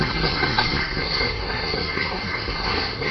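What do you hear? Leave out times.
The last cars of an empty crude oil freight train rolling past over a grade crossing, the wheel rumble and clatter fading away as the tail end clears. A crossing warning bell rings steadily with it, its tones standing out as the train noise dies down.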